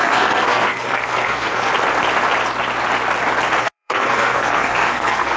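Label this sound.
audience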